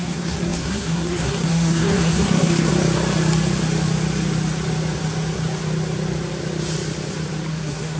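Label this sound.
engine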